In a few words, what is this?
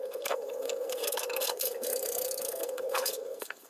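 gas burner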